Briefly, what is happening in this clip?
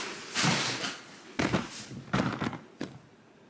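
Handling noise as the camera is moved and set down on a kitchen counter: about half a dozen short rustles and knocks.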